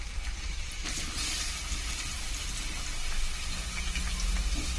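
Sliced onions sizzling and crackling in hot oil in a steel pot, a steady frying hiss that grows louder about a second in, over a steady low hum.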